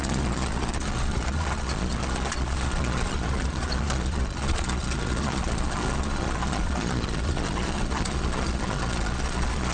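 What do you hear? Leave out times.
Camper van driving on a rough, wet dirt track: steady engine and tyre rumble with frequent knocks and rattles from the bumpy road.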